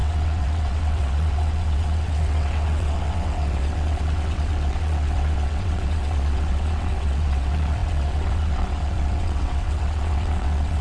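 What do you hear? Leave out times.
Cessna 152's four-cylinder engine and propeller running steadily, a continuous low drone.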